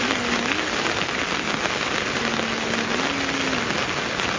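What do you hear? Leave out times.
Steady rain falling, an even hiss of drops that does not let up.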